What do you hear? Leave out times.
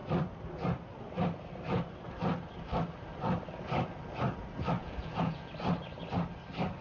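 Steam locomotive exhaust chuffing in a steady rhythm.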